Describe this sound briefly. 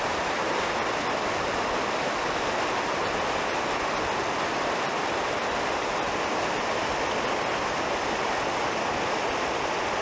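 Fast mountain stream rushing through rapids over boulders: a loud, steady roar of white water.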